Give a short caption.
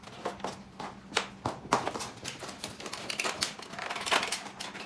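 Irregular clicks, taps and rustles of packing material and bike parts being handled as foam padding and ties are stripped from a new electric bike.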